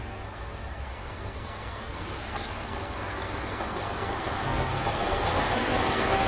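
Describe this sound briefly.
Freight train of container wagons behind an EF65 electric locomotive climbing a grade.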